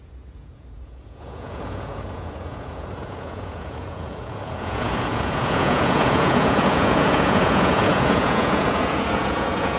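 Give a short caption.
Small canister camping stove's gas burner.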